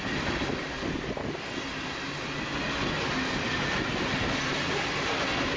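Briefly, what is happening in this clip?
Hopper cars of a long CSX coal train rolling past close by.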